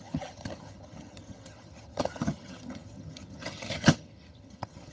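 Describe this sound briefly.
Cardboard shipping box being opened by hand: the flaps rustle and crinkle, with a few sharper knocks and scrapes as the box is handled.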